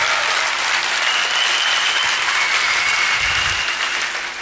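Large audience applauding, the applause dying down toward the end.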